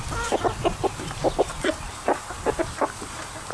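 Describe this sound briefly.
Hens clucking in short, repeated calls.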